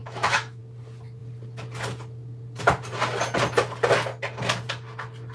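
Soft clicks, knocks and rustling of small objects being handled and moved about while rummaging for a knife: a few scattered ones at first, then a busier run from about two and a half seconds in.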